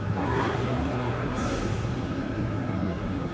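Wheeled transporter carrying a rocket engine section humming steadily as it moves, with a short hiss about one and a half seconds in.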